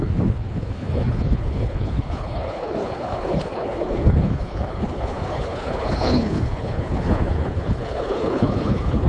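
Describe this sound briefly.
Wind buffeting the microphone in uneven gusts over the sound of surf breaking on rocks.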